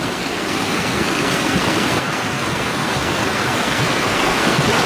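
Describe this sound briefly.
Creek water rushing through a breach pulled open in a beaver dam.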